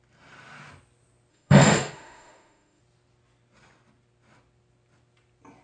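A single loud, sharp thunk about two seconds in, dying away within half a second, after a fainter rustle.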